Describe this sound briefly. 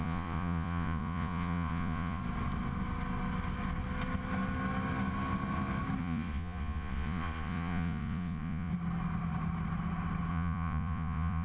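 Ferrari 430 GT3's V8 engine heard from inside the cockpit at racing speed, loud and continuous.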